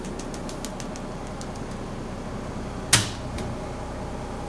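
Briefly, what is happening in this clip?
Steady mechanical hum inside the motorhome.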